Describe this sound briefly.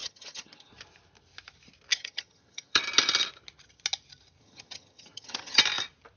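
Clear plastic bag crinkling and rustling as it is handled and opened, with small plastic clicks and taps between.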